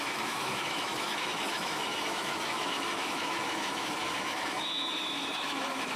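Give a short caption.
Horse-pull weight truck being dragged along the dirt track by a team of draft horses.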